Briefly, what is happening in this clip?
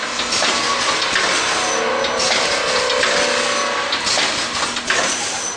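Golpack VF 160 vertical form-fill-seal packaging machine running.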